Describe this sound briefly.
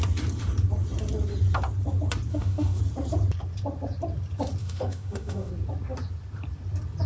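Chickens clucking over a low steady hum and scattered light clicks.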